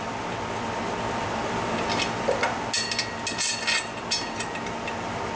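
Light metallic clicks and clinks from the exhaust's swing-arm clamp bracket and its Nylock nuts and bolts being handled and fitted. They come scattered, with a quick cluster just past the middle, over a steady background hum.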